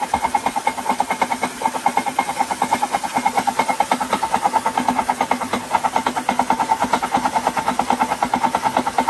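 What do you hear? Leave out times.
Belt-driven machinery running steadily: an electric motor spinning a heavy flywheel that drives an alternator by V-belts, with a water pump running. A steady hum with a fast, even ticking over it.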